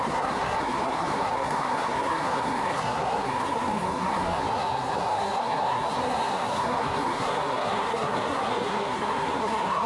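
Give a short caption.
Kyoto Municipal Subway Tozai Line 50 series train heard from inside the car while running through the tunnel: a steady rumble of wheels and running noise with a whine that holds steady.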